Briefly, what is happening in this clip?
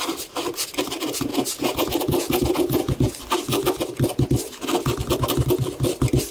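Pen writing block capital letters on grid paper: quick scratchy strokes.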